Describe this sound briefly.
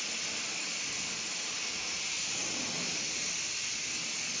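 Oxy-fuel brazing torch flame hissing steadily as it heats a copper pipe joint.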